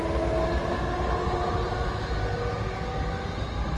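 Siemens Vectron electric locomotive drawing away, its traction whine sounding as several tones that slide slowly down in pitch and fade as it recedes, over a low rumble.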